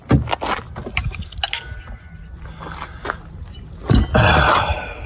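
Footsteps crunching on loose gravel beside a car, with a loud knock from the open car door about four seconds in.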